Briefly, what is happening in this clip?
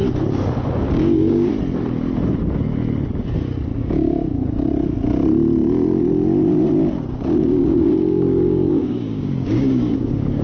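Yamaha motocross bike's engine, heard from the handlebars while riding a dirt track, revving up and backing off again and again.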